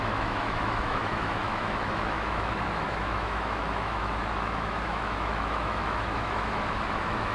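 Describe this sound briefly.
Electric fan running steadily: a constant rush of air with a low motor hum underneath.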